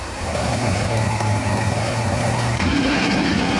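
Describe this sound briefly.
Pro Stock four-wheel-drive pulling truck's engine on open exhaust stacks, revving up as the truck launches with the sled.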